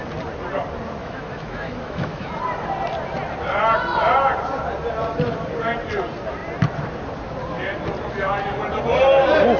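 Shouting voices of players and onlookers during a youth soccer match inside a large sports dome, loudest about three and a half seconds in and again near the end, over a steady hum of the hall. A sharp thud of a ball being kicked comes about six and a half seconds in.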